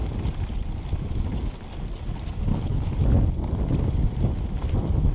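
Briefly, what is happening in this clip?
Mountain bike ridden over bumpy grass and dirt: a steady low rumble of tyres and wind on a chest-mounted action camera, with knocks and rattles from the bike over the bumps.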